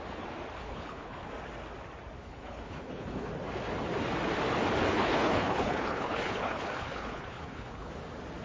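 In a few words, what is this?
noise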